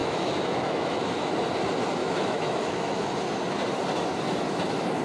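Subway train running, heard from inside the car: a loud, steady rumble with a few faint clicks.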